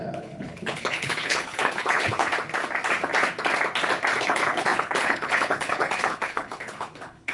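A sharp knock at the very start, then an audience clapping, dense and irregular, from about half a second in, dying away near the end.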